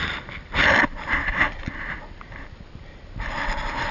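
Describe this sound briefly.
A wooden sled scraping and rustling over snow.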